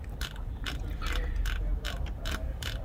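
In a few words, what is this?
control knob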